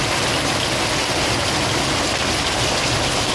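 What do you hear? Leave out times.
Steady rain falling on roofs, leaves and a wet street: an even, unbroken hiss.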